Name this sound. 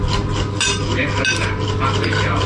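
cutlery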